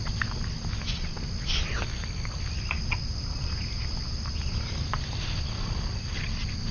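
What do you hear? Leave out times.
A cat licking and chewing a treat from fingertips: close, repeated wet licking clicks and smacks, over a steady low purr.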